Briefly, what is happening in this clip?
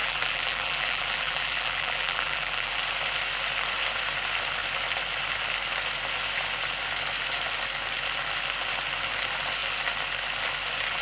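Moringa (drumstick) pods sizzling as they fry in a pan, a steady hiss.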